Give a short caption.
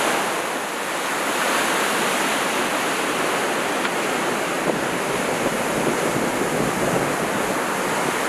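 Heavy sea swell breaking over shore rocks: a continuous rush of surf that swells and eases.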